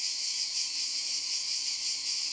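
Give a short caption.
Steady high-pitched insect trilling with a fine, rapid pulse, running on without a break.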